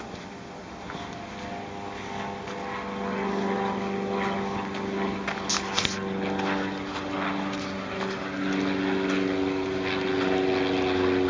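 A steady engine drone that grows gradually louder, its pitch shifting slightly. About halfway in come two brief, high, sharp chirps.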